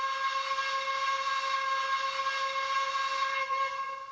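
Steam whistle from the Trix 22220 BR 42 model locomotive's sound decoder: one long, steady whistle blast over a hiss of steam. The hiss drops away near the end, just before the whistle cuts off.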